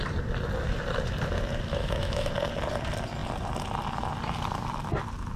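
Hot water being poured from a stainless steel pot into a stainless steel mug, over a low steady rumble, with one sharp metallic clink near the end.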